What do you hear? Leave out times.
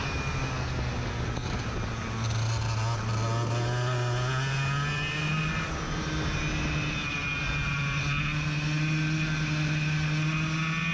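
Racing kart engine running hard, heard on board. Its pitch climbs slowly and steadily through a long stretch of acceleration, drops back.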